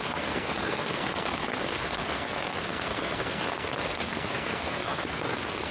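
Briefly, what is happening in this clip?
Steady rain falling, an even, unbroken wash of drops with no thunder.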